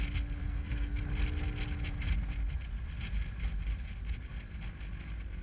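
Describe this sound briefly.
Touring motorcycle engine running under way, its pitch rising and falling with the throttle, over a low rumble of wind on the microphone.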